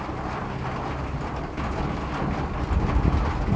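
Steady low rumbling background noise with a hiss, swelling louder near the end.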